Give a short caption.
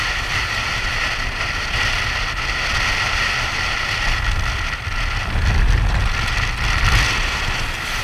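Wind buffeting the microphone of a wingfoiler's body-mounted action camera, with water rushing past the board and a faint steady whine underneath.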